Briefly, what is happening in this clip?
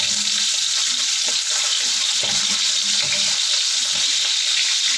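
Chicken pieces frying in oil in a wok, a steady sizzle, with a spatula scraping and knocking against the pan now and then as the pieces are turned.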